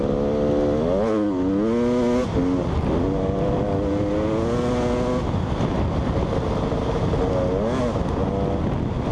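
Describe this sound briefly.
Dirt bike engine revving hard under way, its pitch climbing and dropping back again and again as the rider works the throttle and gears, over a steady rush of wind and trail noise.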